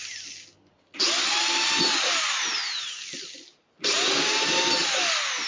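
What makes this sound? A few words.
electric drill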